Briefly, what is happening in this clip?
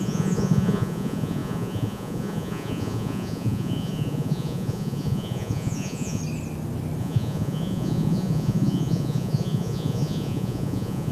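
Nature ambience: a steady low insect buzz.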